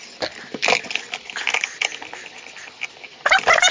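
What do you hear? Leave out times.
Small screws being driven into the plastic cyclone housing of a Dyson DC59 vacuum.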